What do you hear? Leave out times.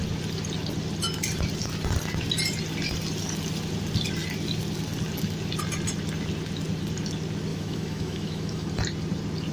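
Potato chunks frying in mustard oil in an aluminium kadai: a steady sizzle with scattered crackles, and a metal spatula now and then scraping and knocking against the pan, over a low steady hum.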